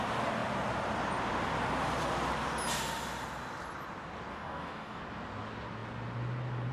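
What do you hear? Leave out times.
Road traffic: motor vehicles passing on a city street, engine hum swelling and fading several times over a steady tyre-and-traffic noise.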